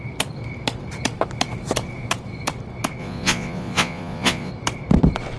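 A series of sharp taps or clicks at an uneven pace of roughly two a second, over a faint steady high-pitched hum. A heavier low thump comes near the end.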